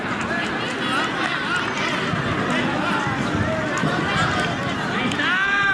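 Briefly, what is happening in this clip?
Several voices calling out over one another across an outdoor football pitch, players and spectators.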